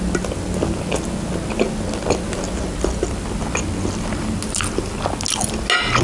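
A person eating wide noodles close to the microphone: chewing with many small wet mouth clicks. About six seconds in there is a sharp click and a brief voiced sound.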